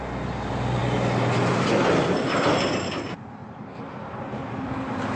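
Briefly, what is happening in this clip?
A heavy truck passing close by.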